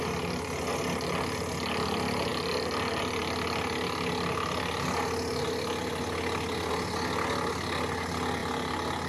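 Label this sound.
wood chipper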